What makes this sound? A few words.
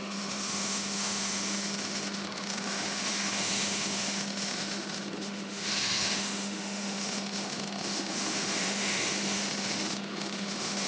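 torch flame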